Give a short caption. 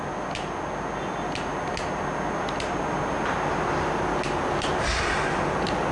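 Keys of a handheld scientific calculator being pressed one at a time, a dozen or so sharp, irregular clicks, as coefficients are entered to solve three simultaneous equations. A steady hiss underneath grows slowly louder.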